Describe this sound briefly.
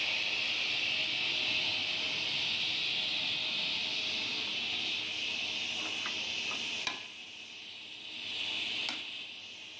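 Holz-Her 1243 sliding table saw running, its 9 hp main blade and the 1 hp scoring blade at about 8,000 RPM both spinning, with a board being crosscut on the sliding table.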